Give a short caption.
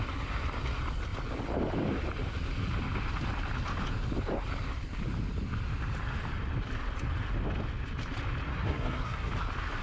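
Wind buffeting the action-camera microphone while a Specialized Kenevo SL e-mountain bike rolls fast down rough gravel singletrack: steady tyre crunch on loose stones with frequent knocks and clatter as the bike hits rocks.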